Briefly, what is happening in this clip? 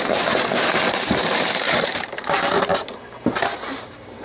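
Thin plastic wrapping around a new TV crinkling and rustling as it is handled in its cardboard box.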